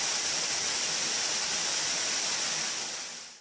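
Small waterfall pouring into a rock pool: a steady hiss of falling water that fades and cuts off about three seconds in.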